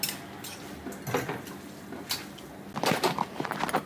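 Scattered light clicks and rustles of things being handled at a kitchen sink, with a quick run of clicks about three seconds in.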